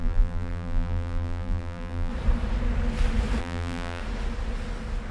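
Deep, steady rumble of a volcanic eruption with a faint low hum under it, and a rushing hiss that swells about three seconds in.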